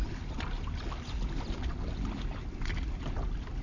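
Wind buffeting the microphone on an open fishing boat: a steady, uneven low rumble, with a few faint clicks.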